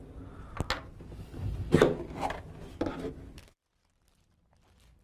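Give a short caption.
Cardboard laptop box being handled and opened.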